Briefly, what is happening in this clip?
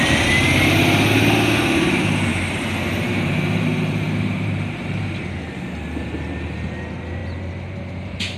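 Natural-gas-powered Waste Management garbage truck driving past and pulling away.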